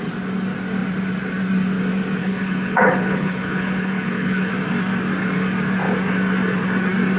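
Audio of a home security camera clip played back through computer speakers: a steady low hum with two short knocks about three seconds apart, the second louder. The hum cuts off near the end as the next clip begins.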